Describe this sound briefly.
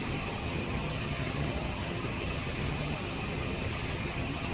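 Large horizontal steam mill engine running at speed, its rope-grooved flywheel turning: a steady, dense mechanical noise, strongest in the low range, with no distinct beat.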